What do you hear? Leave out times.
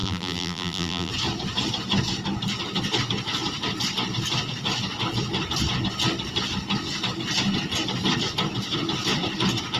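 Massey Ferguson tractor's diesel engine running steadily while its back-mounted reaper cuts soybeans, with a fast, continuous rattling clatter from the cutting mechanism over the engine drone.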